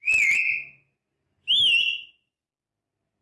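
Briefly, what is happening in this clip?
Black-capped lory calling.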